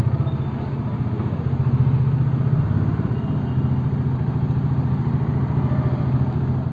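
Bajaj Dominar 400's single-cylinder engine idling with a steady, pulsing low beat, then cutting out near the end.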